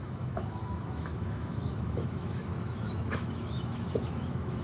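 Outdoor ambience: a steady low rumble with a few short, faint chirps and clicks scattered through it.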